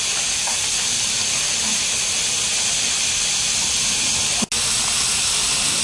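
Potato strips deep-frying in a pan of hot oil: a steady sizzle and hiss, with a momentary break about four and a half seconds in. The fries are nearly cooked.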